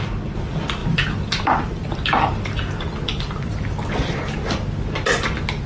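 Close-up eating sounds: wet chewing and mouth clicks mixed with scattered light taps of a spoon on a plate, two sharper clicks near the end.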